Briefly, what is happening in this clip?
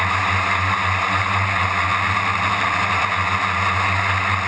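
Quadcopter's electric motors and propellers buzzing steadily in flight, picked up by a camera mounted on the craft.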